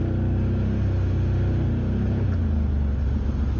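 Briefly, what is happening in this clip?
Can-Am Outlander 1000R XMR ATV's V-twin engine running steadily under load on a trail ride.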